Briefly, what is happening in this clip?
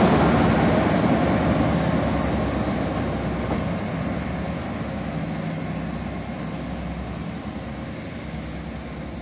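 MAN diesel railcar pulling away from a station, its diesel engine running under load.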